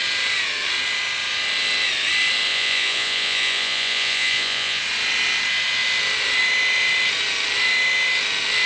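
Remington EP7011AU epilator running on its slower speed setting as it is drawn over forearm hair, pulling the hairs out. The steady whine dips briefly in pitch five or six times.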